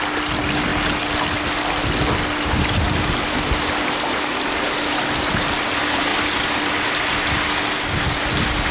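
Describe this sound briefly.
Steady rushing of running water, with a constant hum underneath.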